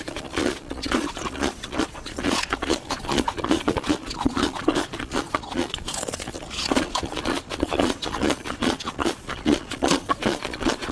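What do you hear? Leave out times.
Raw vegetables, a green bell pepper and a cauliflower, being bitten and chewed, with a rapid, irregular run of crisp crunches and wet chewing.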